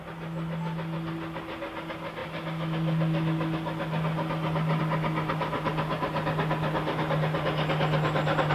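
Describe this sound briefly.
Three-cylinder Bulleid unrebuilt Battle of Britain Pacific steam locomotive working hard with a freight train as it approaches. Its exhaust and running noise grow steadily louder.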